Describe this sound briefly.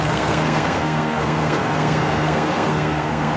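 Ultralight aircraft's engine and propeller running steadily in flight, heard from on board as a loud, even drone.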